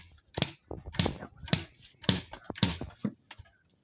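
Long sticks beating a heap of loose fibre on a tarp: sharp, swishing strokes at about two a second that stop about three seconds in.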